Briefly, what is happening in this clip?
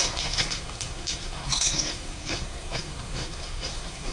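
Lay's potato chips crunching as a person bites and chews them.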